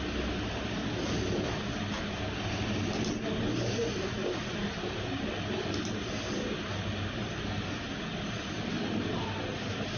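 Low steady room hiss with three sharp clicks from computer use, about three seconds apart.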